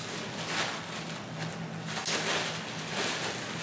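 Paper napkin rustling and crinkling softly as hands are wiped with it, in short irregular bursts, with one sharp little click a couple of seconds in.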